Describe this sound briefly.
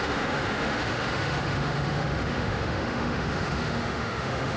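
Steady engine and road noise from a giant Caterpillar mining haul truck driving on a paved highway, heard from a vehicle following close behind.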